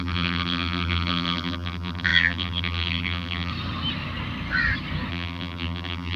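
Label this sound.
plant picking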